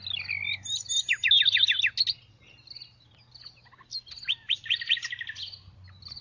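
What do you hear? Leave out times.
Common nightingale singing.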